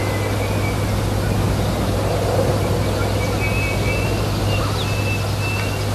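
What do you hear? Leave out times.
Small birds chirping in short, rapid trills and twitters, repeated throughout, over a steady wind noise with a constant low rumble.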